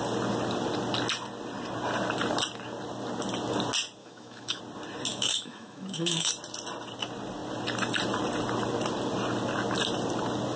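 King crab leg shells cracked and pulled apart by hand over a foil pan: scattered sharp cracks and crinkles, about seven of them, the loudest about three and a half seconds in. A steady low hum runs underneath.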